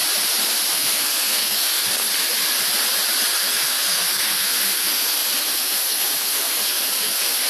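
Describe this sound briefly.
Waterfall, two tall strands of water plunging down a cliff, giving a loud, steady, unbroken rush.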